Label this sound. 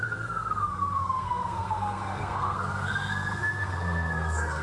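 siren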